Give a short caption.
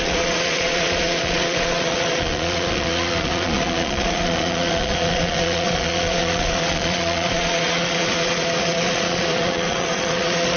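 Pressure washer running: the hiss of its water jet spraying against a porch railing and floor.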